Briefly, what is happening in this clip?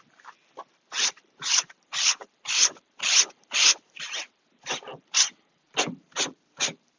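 Paper towel rubbed back and forth over a glue-wet, fabric-covered plywood panel.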